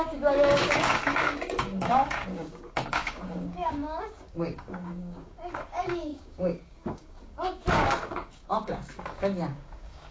Escalpade school is a place intended for children who have intellectual disability, learning disability and physical deficiency. This school do Bobath NDT re-education (Neuro Developpemental Treatment).
This recording is a time of course. Children have to draw a bridge and some other have to build a bridge with legos.
Ottignies-Louvain-la-Neuve, Belgium, 24 March 2016